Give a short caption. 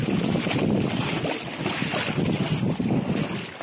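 Wind gusting on the microphone over the steady rush of floodwater flowing across and around a footbridge deck.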